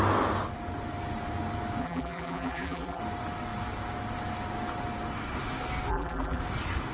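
A passing car's road noise, cut off abruptly less than half a second in, then quieter steady outdoor background with a faint steady whine.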